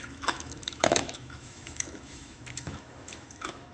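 A person biting into something hard and brittle and chewing it, close to the mouth. Sharp crunches come at the start, about half a second in and loudest about a second in, followed by smaller, scattered crunches while chewing.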